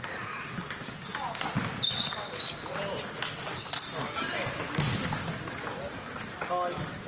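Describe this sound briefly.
Table tennis balls clicking off bats and tables in rallies, at this and neighbouring tables, amid the chatter of voices in the hall.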